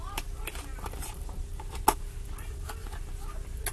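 Tarot cards being handled and laid on a table: a few soft, scattered clicks and snaps over a faint steady room hum.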